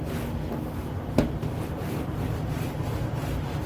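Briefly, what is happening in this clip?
Hands rolling and pressing soft yeast dough on a countertop: repeated soft rubbing strokes over a low steady hum.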